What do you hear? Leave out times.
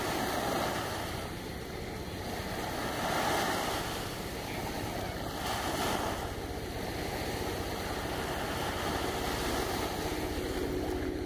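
Wind on the microphone over small waves washing onto a sandy shore.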